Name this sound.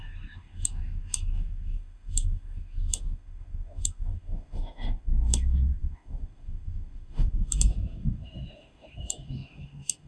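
computer mouse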